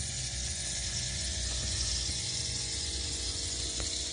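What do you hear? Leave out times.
Miniature model traction engine running as it drives along: a steady high whir with a constant hiss, its pitch drifting slightly up and down.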